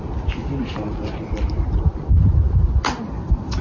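A wooden croquet mallet strikes a ball once with a sharp knock about three seconds in, followed shortly by a fainter knock.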